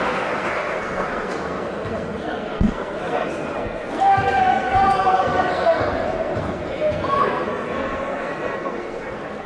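Basketball arena ambience during free throws: crowd voices echoing in a large hall, with one sharp basketball bounce on the court about two and a half seconds in.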